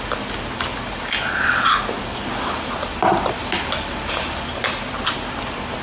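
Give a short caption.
Mukbang eating sounds close to the microphone: chewing and scattered sharp clicks of plastic training chopsticks and a wooden spoon.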